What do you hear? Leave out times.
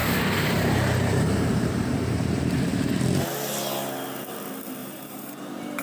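Motor vehicle engines, rising and falling in pitch several times as they rev and pass.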